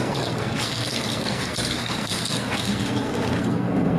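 Footsteps on a concrete driveway and handheld-camera handling noise: faint scuffs and a few scattered light clicks over a steady low hum.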